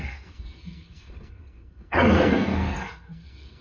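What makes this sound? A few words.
breathing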